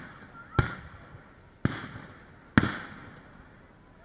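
Fireworks bursting overhead: three sharp bangs about a second apart, each trailing off as it echoes away.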